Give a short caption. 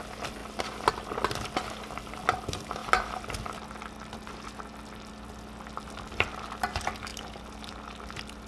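Gochujang stew boiling in a stainless steel pot, a steady bubbling, with a wooden spoon stirring and knocking against the pot now and then. A steady low hum runs underneath.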